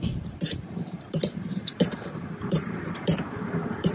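Steel straight razor being honed back and forth on a wet nephrite jade finishing stone: a sharp click of the blade on the stone about every two-thirds of a second, seven in all, with a faint scrape between. It is a light final refresh of the edge on a fine stone.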